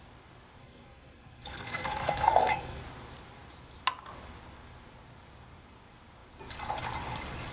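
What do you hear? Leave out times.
Liquids poured into a large glass beaker.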